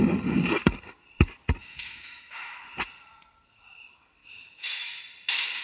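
Sharp knocks or cracks in an airsoft close-quarters game: four in the first three seconds, amid the rustle of a player moving, then bursts of hissing noise from near the fifth second.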